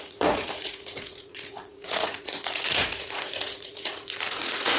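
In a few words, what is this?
plastic bag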